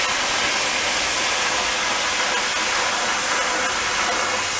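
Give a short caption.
Plasma cutter torch cutting sheet metal.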